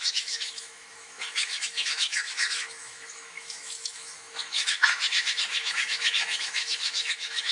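Wet 220-grit waterproof sandpaper rubbed by hand over a stone dental model in quick back-and-forth scratching strokes, with two brief pauses: about a second in and again around the middle.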